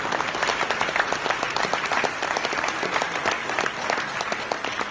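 Church congregation applauding, a dense patter of hand claps, some close by, easing off slightly near the end.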